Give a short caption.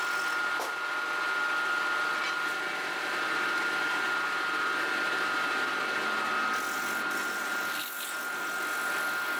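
A wood lathe running steadily with a high motor whine, while a hand-held turning tool scrapes the spinning wood with a continuous rough hiss.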